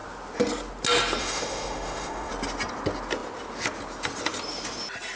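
Thin wooden strips being handled and set against a table saw's sliding carriage: a few light knocks and clicks of wood on wood and aluminium, the sharpest about a second in, then small scattered ticks.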